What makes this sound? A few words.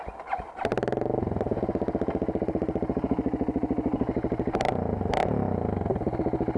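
motorcycle engine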